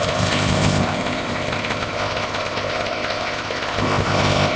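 Diesel engines of a John Deere tractor and a Mahindra Arjun 555 DI tractor running under heavy load. The John Deere is towing the Mahindra's stuck, sugarcane-laden trolley. The engine sound swells about four seconds in.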